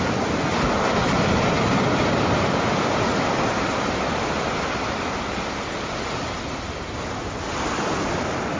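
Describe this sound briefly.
Ocean surf breaking and washing up a sandy beach.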